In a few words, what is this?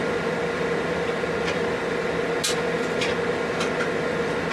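battery case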